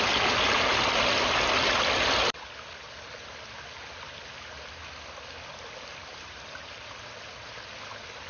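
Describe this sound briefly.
Water from a small pondless waterfall spilling over stone ledges and down a short rocky stream: a steady, loud rush of splashing water.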